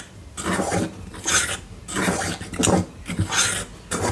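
A fork stirring seasoned flour in a glass bowl: a series of scraping, rasping strokes, a little more than one a second.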